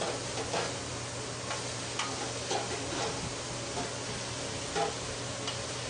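Chopped al pastor pork, carne asada and onions sizzling on a hot flat-top griddle, with metal tongs clicking and scraping against the griddle as the meat is stirred. A steady low hum runs underneath.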